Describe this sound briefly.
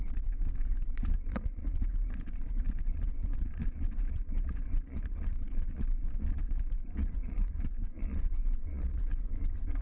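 Loud, steady rumble of wind buffeting the microphone, with scattered knocks and rattles throughout, as from a camera moving fast over rough ground.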